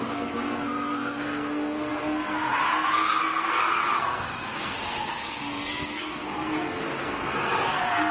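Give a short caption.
Several cars driving hard through a race-track corner one after another, a Porsche 911 GT3's flat-six first, each engine note rising and falling as it revs and shifts. Tyres squeal at times.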